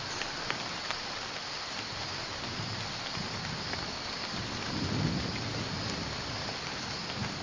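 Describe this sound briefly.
Heavy tropical rain falling on rainforest foliage and a river's surface.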